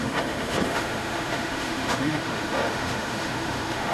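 A car door shutting once, a sharp, loud knock about a second in, over a car engine idling and faint voices.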